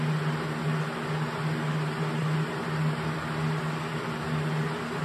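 House To Home 20-inch box fan running steadily: an even rush of air over a low motor hum that swells and fades about once a second.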